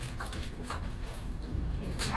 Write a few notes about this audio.
mittags in der koelner traditions bäckerei, verkaufsgespräche, tütenknistern, soundmap nrw - social ambiences - sound in public spaces - in & outdoor nearfield recordings